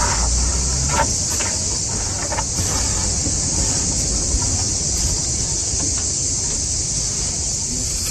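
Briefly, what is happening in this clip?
Steady high chirring of insects.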